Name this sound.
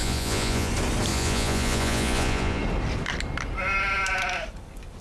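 sheep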